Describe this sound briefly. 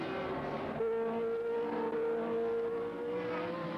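Several 1970s Formula One racing cars at high revs, their engine notes rising and falling and overlapping as they race past.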